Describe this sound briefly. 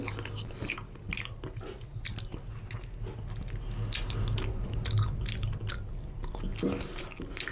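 Close-miked eating of curry-soaked rice and chicken by hand: wet chewing and lip-smacking with many small mouth clicks, and fingers squishing rice against a steel plate.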